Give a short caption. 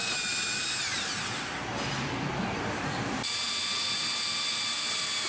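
Cordless drill boring 3/16-inch rivet holes through a plastic air box.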